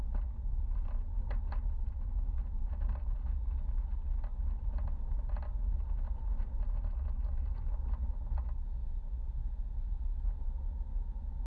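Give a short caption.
Steady low rumble of a car driving on a wet road, heard from inside the cabin, with a few light knocks or rattles along the way.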